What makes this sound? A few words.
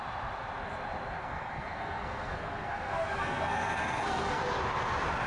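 convoy traffic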